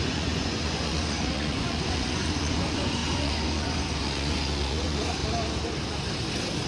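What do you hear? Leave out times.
Busy road traffic running steadily, with vehicle horns tooting now and then and voices in the background.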